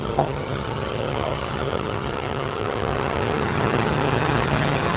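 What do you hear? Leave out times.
A motor vehicle passing by on the street.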